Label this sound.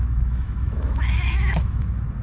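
cat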